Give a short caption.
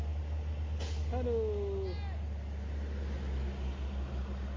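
Heavy diesel engine of a Mitsubishi Fuso tanker truck running with a steady low drone while the truck, unable to make the steep climb, is held on the grade.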